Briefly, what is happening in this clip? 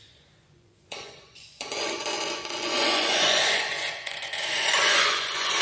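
Manual push tile cutter's scoring wheel scraping across the tile surface as the carriage is pushed along the rail to score a narrow strip. A few light clicks come first.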